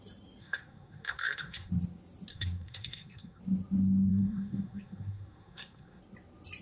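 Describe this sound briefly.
Plastic drink bottle being handled and its screw cap twisted open.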